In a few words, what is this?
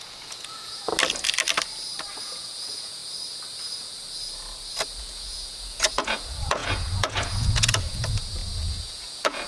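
wood chopping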